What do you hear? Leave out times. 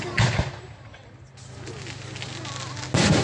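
Aerial fireworks shells bursting.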